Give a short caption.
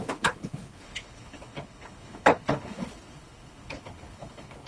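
Irregular small metal clicks, taps and short scrapes as a brass air-hose fitting is threaded by hand into an air pressure regulator.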